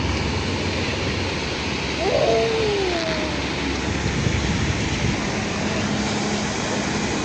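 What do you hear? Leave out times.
Steady rushing of water from a splash-pad play structure's sprays and tipping features.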